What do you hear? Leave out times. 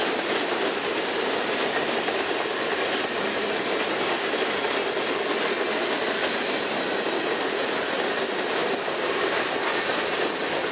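Cars of a long, heavy mixed freight train (boxcars, gondolas, tank cars) rolling past: a steady rumble with the wheels clacking over the rail joints.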